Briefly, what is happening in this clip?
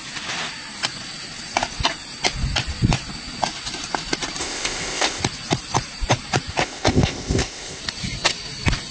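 Claw hammer knocking wooden stakes into the ground around a stone fire pit.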